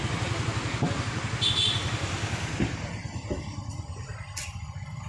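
Car engine running at low revs as the car creeps forward slowly, a steady low pulsing rumble, with road and traffic hiss that eases about two and a half seconds in.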